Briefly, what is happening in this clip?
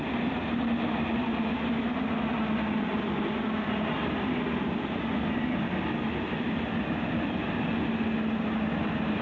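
Passenger train of double-deck coaches with an electric locomotive passing close by, a steady rumble of wheels on rail with a steady low hum.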